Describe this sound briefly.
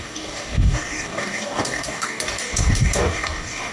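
Metal utensils clinking and knocking against a pot while a liquid sauce is stirred.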